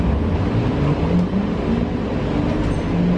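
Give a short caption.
Interior ride noise of a New Flyer XE40 battery-electric bus: steady road and body rumble, with the Siemens ELFA2 electric drive's whine rising in pitch as the bus picks up speed.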